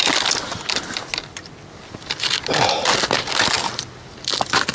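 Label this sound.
ice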